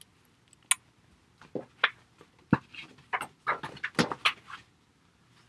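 Light, scattered taps and clicks of small craft tools and paper being handled on a desk and stamping mat, about fifteen in all, in quick irregular succession.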